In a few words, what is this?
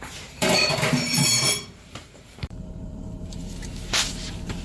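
dishes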